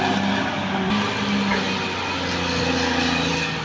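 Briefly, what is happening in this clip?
Caterpillar D6R XL bulldozer's diesel engine working under load, its pitch rising and falling as the throttle changes.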